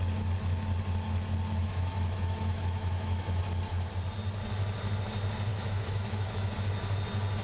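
EMD SD40-2 diesel-electric locomotive's 16-cylinder two-stroke engine running steadily while the locomotive cruises, a constant low throb with a steady hiss over it.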